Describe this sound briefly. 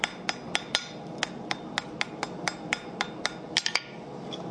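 Hand hammer striking a red-hot steel bar on an anvil, forging it in fast runs of blows.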